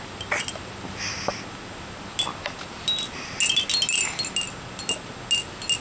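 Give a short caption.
Hanging toys on a baby play gym giving short, high tinkling rings as the baby grabs and knocks them.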